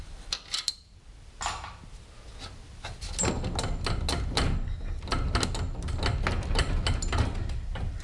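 Unwound garage door torsion springs handled by hand at the center bracket: light metallic clicks and rattles that grow busier about two and a half seconds in, over a low rumble.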